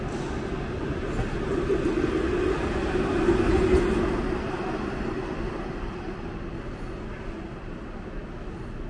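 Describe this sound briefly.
Street traffic with an articulated electric tram passing close by.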